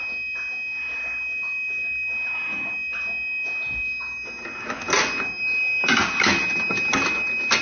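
Fire-Lite MS-5UD fire alarm control panel's piezo buzzer, taped over because it is loud, sounding one steady high-pitched tone: the panel is in alarm after the Notifier BG-12 pull station was pulled. Several knocks and clicks come in the second half.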